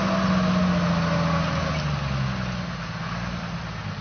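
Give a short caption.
Tata 1612 4x4 truck's diesel engine working under load as the truck wades through a river.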